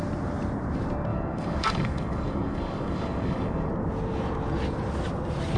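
Outboard motor running steadily at low speed, a low rumble under the boat. A sharp click comes about one and a half seconds in, and a heavier thump near the end.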